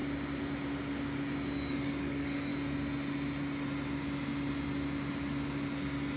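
Steady drone of running machinery: a fixed-pitch hum over an even rush of noise.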